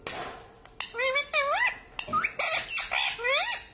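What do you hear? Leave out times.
Male rose-ringed (Indian ringneck) parakeet calling: loud, high squawks that waver rapidly up and down in pitch.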